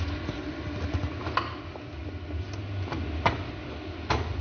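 Sharp knocks and clicks of a film roll and its holders being handled and seated on the feeder rollers of a UV DTF printer: three distinct knocks, the last two closer together, over a low steady hum.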